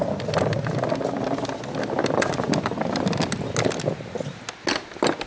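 Wooden barrow rolling over cobbles with a rattling rumble and scattered clicks, ending in two sharp knocks about half a second apart.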